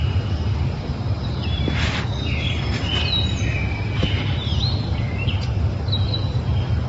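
Birds singing faintly in the early-morning dawn chorus: many short chirps and quick whistled notes from more than one bird, over a steady low background hum.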